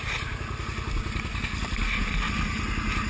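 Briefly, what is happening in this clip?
ATV engine idling steadily.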